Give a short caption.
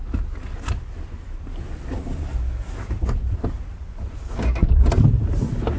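Car on the move.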